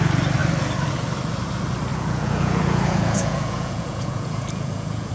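Road traffic passing: a steady rush of vehicle noise that swells just after the start and again around two and a half seconds in.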